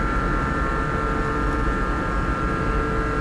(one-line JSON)
{"title": "Hopfenstraße, München, Deutschland - office building air conditioning at night (outside)", "date": "2020-07-06 23:14:00", "latitude": "48.14", "longitude": "11.56", "altitude": "536", "timezone": "Europe/Berlin"}